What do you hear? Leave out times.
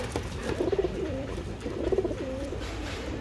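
Domestic pigeon cooing.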